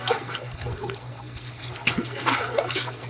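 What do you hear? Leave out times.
Seawater trickling and lapping among jetty rocks, with small irregular splashes.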